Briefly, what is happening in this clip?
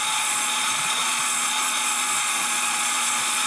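Vacuum cleaner running steadily, a rush of air with a constant motor whine, as its hose cleans a car's interior.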